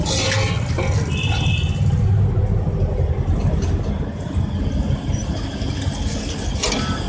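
Steady low rumble of outdoor street background noise, with two short, sharp clatters: the loudest about half a second in and another near the end, plus a brief faint ring about one and a half seconds in.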